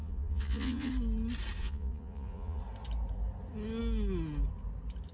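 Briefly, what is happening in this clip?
A woman's two short wordless hums.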